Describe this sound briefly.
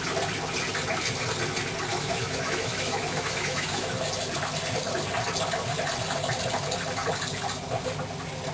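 A man urinating into a toilet bowl.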